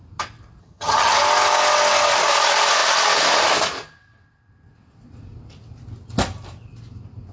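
A handheld power tool runs for about three seconds and cuts off. A small click comes just before it, and a single sharp knock follows a couple of seconds later.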